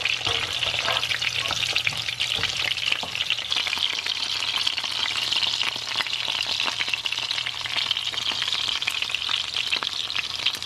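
Minced-chicken fritters frying on their second side in sunflower oil in a pan: a steady, dense crackle and sizzle of spitting fat. The cook takes the pan's lively sizzle as a sign that the fritters are juicy.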